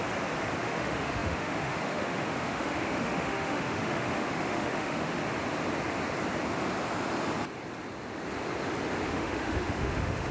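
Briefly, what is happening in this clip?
Fast-flowing mountain creek rushing over rocks in a steady, loud rush of water.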